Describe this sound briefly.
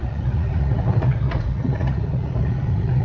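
Jeep engine running steadily at low trail speed, heard from inside the cab, with scattered knocks and rattles as the Jeep rolls over the rough dirt trail.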